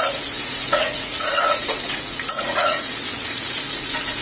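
Spatula stirring and scraping egg, chicken and vegetables around a metal karahi, about one stroke a second, over a steady frying sizzle.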